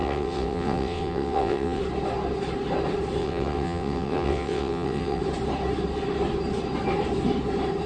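KiHa 40 series diesel railcar heard from inside while running: a steady diesel engine drone with wheel and rail noise and faint occasional clicks from the track.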